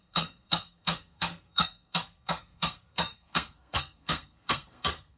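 Claw hammer striking the head of a flat pry bar in steady, even blows, nearly three a second, driving the bar down through the rotted floor and styrofoam of a camper along the base of a cabinet.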